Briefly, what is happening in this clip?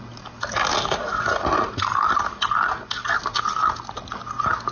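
Biting and chewing hard ice from a large block.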